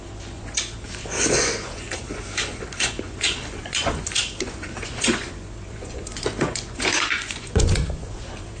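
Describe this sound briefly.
Close-miked eating: noodles slurped and chewed with wet mouth sounds, and chopsticks clicking against a bowl, over a low steady hum.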